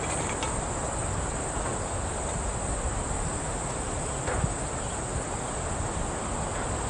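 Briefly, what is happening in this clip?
Steady, high-pitched chirring of insects.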